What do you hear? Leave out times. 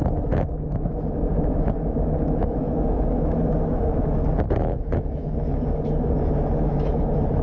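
Steady rumble of wind and road noise while riding a Segway Ninebot Max G30LP electric scooter, with scattered short knocks and rattles throughout.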